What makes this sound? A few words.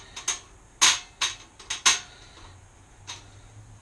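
metal hardware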